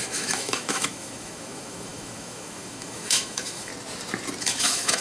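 Match Attax trading cards being handled: crisp rustling and sliding as cards are laid onto a fanned pile, with one sharp click a little past three seconds in.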